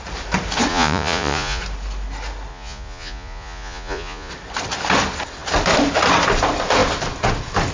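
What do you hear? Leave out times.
Karate sparring on foam mats.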